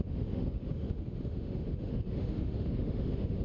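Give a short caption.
Steady airflow buffeting the microphone of a camera mounted on a hang glider's wing in flight: a low, even wind rumble with no other sound.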